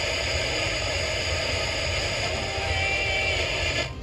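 Sony ICF-C492 clock radio's speaker giving out steady static hiss while tuned between stations during a band scan, with faint tones coming through about three seconds in. Near the end the hiss drops away sharply.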